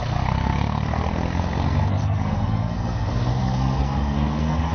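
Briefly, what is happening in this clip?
Volkswagen Fusca (Beetle) air-cooled flat-four engine on the move.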